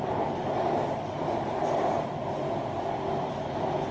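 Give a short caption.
BTS Skytrain electric metro train running at speed, heard from inside the carriage: a steady rumble of the car on the track.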